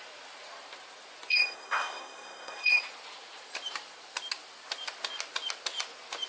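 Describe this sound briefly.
Burglar alarm control panel and its keypad beeping as keys are pressed: a run of short high beeps for the key presses.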